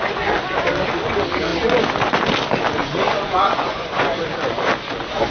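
A handful of sharp thumps from boxing gloves landing, clustered a little past the middle, over low chatter from onlookers.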